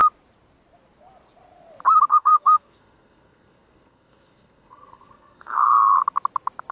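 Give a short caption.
Zebra dove (perkutut, merbuk) cooing.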